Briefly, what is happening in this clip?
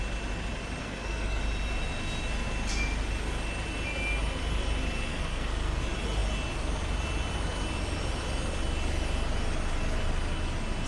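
Busy city street traffic on a wet road: a steady low rumble of double-decker bus and car engines under an even wash of road noise.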